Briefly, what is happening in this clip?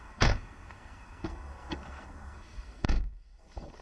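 Car doors of a Citroën C4 Cactus being shut: a series of thuds.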